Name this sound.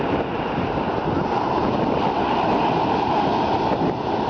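wind and surf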